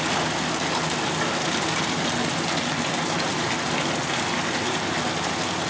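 Broth boiling in a stainless-steel pot of wolfberry (goji) leaves, a steady bubbling hiss, as chopsticks stir the greens.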